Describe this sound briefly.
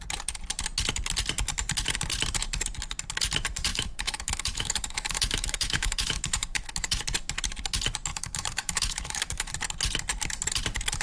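Steady touch typing on an Ace Pad Tech Hall effect keyboard with linear magnetic switches and thin double-shot PBT/POM keycaps.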